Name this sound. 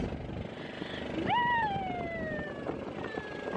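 golf cart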